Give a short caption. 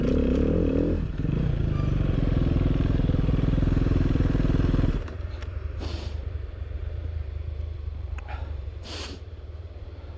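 Enduro dirt bike engine revving hard with a wavering pitch, settling to a steadier run.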